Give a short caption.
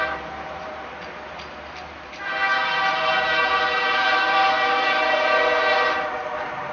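Diesel locomotive air horn sounding a chord in the grade-crossing pattern.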